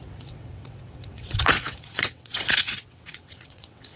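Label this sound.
slime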